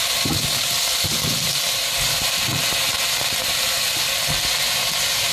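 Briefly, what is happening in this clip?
Whole shrimp sizzling as they fry with onion in a stainless steel pot, stirred with a metal ladle that knocks and scrapes against the pot.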